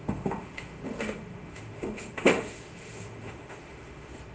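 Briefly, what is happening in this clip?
Trays and wrapped packs being loaded into a stainless-steel autoclave chamber: a string of separate knocks and clatters.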